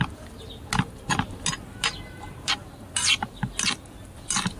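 Small spoon stirring octopus curry in a miniature wok, giving faint, irregular clinks and scrapes against the pan at about two a second.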